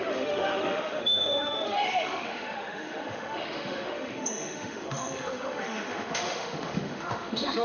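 Basketball bouncing on a hardwood gym floor, with short high squeaks of sneakers and a steady murmur of crowd voices in a large, echoing hall.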